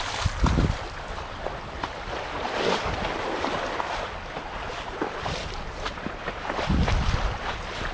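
Spring meltwater runoff running and splashing in a steady rushing hiss, with low rumbles about a second in and again near the end.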